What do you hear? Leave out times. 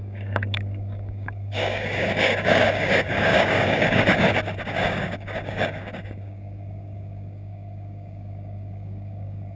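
Camera housing dipped into an aquarium.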